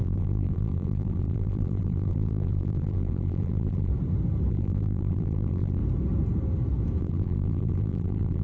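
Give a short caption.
Steady cabin roar of a jet airliner on final approach, engine and airflow noise heard from a window seat over the wing, with a faint steady whine above the low rumble.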